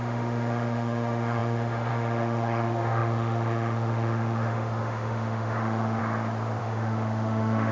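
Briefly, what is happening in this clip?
A steady low machine hum under a faint outdoor background noise.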